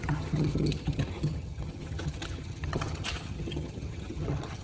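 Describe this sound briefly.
Hands crushing and crumbling soft, freshly pasted reformed chalk blocks.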